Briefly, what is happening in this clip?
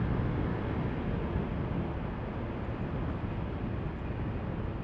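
Motor scooter engine running steadily at cruising speed, mixed with road and wind noise at the on-board microphone.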